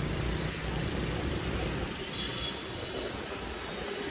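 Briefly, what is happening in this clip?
Night-time street traffic heard from a moving motorbike: the engines of motorbikes and cars and the hum of tyres on the road.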